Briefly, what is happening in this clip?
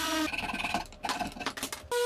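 Rubbing and handling of glued wooden pieces.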